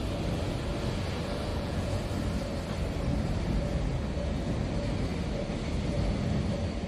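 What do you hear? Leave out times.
Container freight train rolling through the station.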